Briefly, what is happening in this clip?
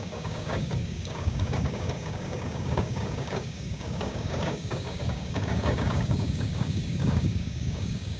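Peckett saddle-tank steam locomotive venting steam.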